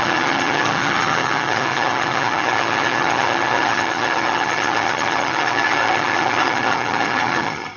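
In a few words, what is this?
coffee grinder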